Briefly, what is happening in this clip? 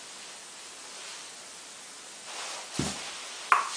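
Light handling sounds of plastic containers and a pill vial in a quiet small room.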